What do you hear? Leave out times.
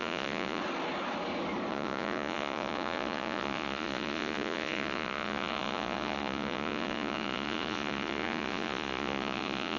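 Lockheed Martin F-35B's F135 jet engine and shaft-driven lift fan running in vertical-landing (STOVL) mode, a loud, steady jet roar as the aircraft hovers and creeps slowly overhead.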